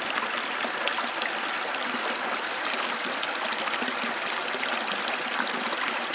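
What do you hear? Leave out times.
River water flowing: a steady, unbroken rush of running water, mostly in its higher splashing tones with almost no deep rumble.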